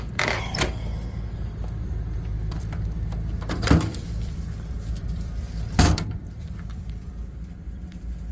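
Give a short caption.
Steady low mechanical rumble.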